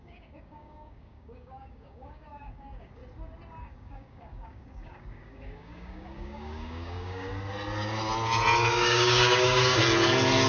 british motorcycle grand prix 2022 ... moto grand prix qualifying two ... outside of copse ... dpa 4060s clipped to bag to zoom h5 ...
England, United Kingdom, 6 August, ~15:00